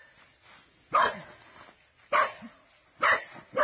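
A dog barking, four short sharp barks roughly a second apart, the last two closer together.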